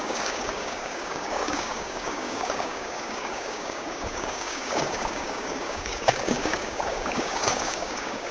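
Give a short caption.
River water rushing and splashing, with a steady rush broken by frequent irregular sloshes and splashes.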